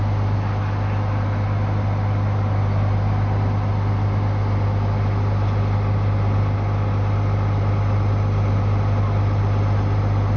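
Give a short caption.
A large engine running steadily at idle, a deep constant hum that holds the same pitch throughout.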